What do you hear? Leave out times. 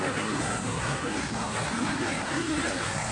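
A pack of trail motorcycles revving hard and accelerating away from a race start, their engine notes overlapping and rising and falling in pitch as the riders shift and run down the straight.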